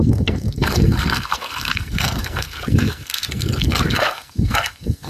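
Water sloshing and trickling as a fishing keepnet is handled in the water against a boat's side, with irregular splashes and handling knocks; it dies down near the end.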